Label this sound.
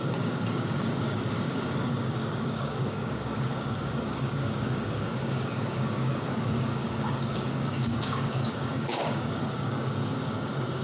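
boiling pot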